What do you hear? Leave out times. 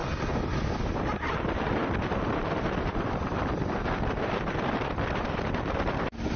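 Steady road-vehicle noise from close behind a moving Scania K410CB coach: engine drone and road rush with wind on the microphone.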